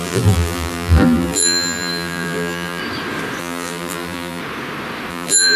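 A bell struck twice, about four seconds apart, each stroke ringing on for a second or so; the second is louder. A couple of short knocks come just before the first stroke.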